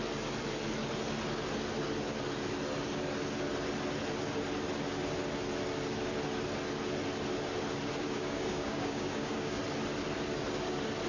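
Plastic box-strapping extrusion line running: a steady machine drone with several constant hum tones over an even hiss, unchanging throughout.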